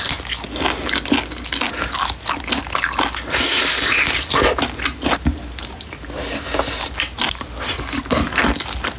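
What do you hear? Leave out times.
Close-miked chewing and biting of marinated grilled beef short ribs (LA galbi): irregular wet smacks and crunches, with pauses between mouthfuls.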